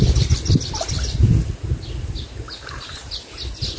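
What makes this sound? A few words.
bird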